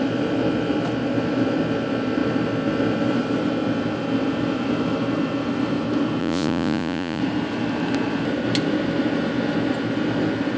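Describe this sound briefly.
Steady mechanical hum of a running machine.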